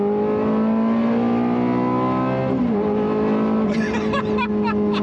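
Ferrari 360's 3.6-litre V8 accelerating hard after a three-gear downshift, heard from inside the cabin: the revs climb steadily, drop sharply at a gear change about three seconds in, then pull high again.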